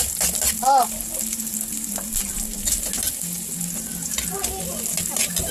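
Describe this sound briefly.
Chopped onion and garlic sizzling in oil in a metal wok while a metal spatula stirs them, clicking and scraping against the pan many times.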